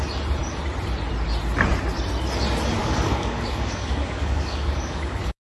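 Outdoor ambience: a steady low rumble with faint, scattered bird chirps, cutting off suddenly near the end.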